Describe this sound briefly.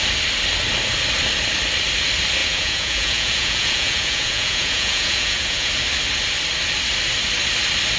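Helicopter in low flight heard from a camera mounted at its open side: a steady hiss of rushing air and engine noise, with a low rumble underneath.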